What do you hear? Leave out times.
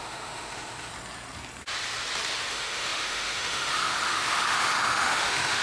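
HO scale model train running on its track: a steady rolling rattle of metal wheels on rail, growing louder.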